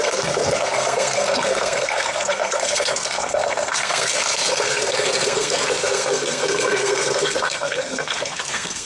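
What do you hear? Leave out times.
Water running steadily through a 90% gas furnace's condensate trap and drain hoses, tested for leaks.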